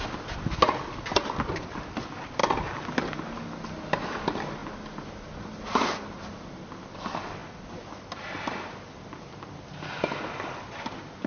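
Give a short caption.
Tennis balls struck by rackets.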